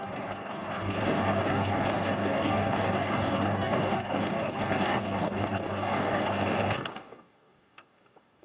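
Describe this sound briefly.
Metal lathe running with a copper plate clamped to its faceplate while the tool turns the plate's corners and edges: a steady motor hum under the cutting noise.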